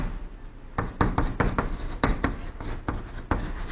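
Chalk writing on a blackboard: a quick run of short chalk strokes and taps as characters are written, with a brief pause about half a second in.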